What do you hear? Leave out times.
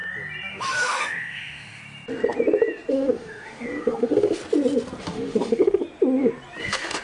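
Geese honking in a dense run of repeated calls.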